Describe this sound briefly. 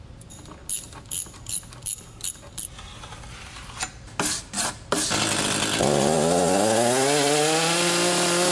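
Hammer blows on a nail in quick runs, alternating with a power drill.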